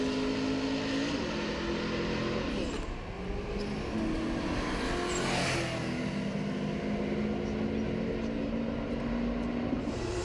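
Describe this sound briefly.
Cars accelerating flat out down a drag straight, with loud engines.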